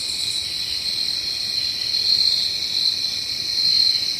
Soundscapes > Nature
Summer night in Alabama.